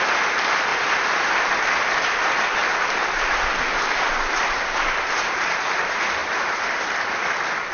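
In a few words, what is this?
audience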